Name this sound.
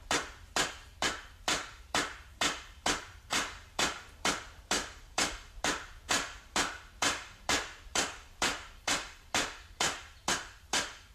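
hammer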